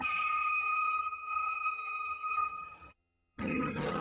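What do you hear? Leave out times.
Walrus calls.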